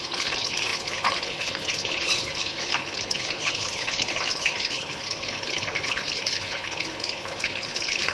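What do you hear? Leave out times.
Potato snack fritters deep-frying in hot ghee in a wok: a steady sizzle with many small pops and crackles.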